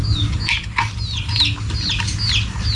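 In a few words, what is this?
bird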